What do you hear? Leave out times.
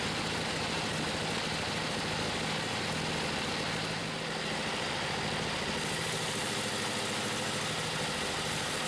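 Band sawmill running steadily, its blade cutting along a weru (Albizia procera) log over the mill's engine.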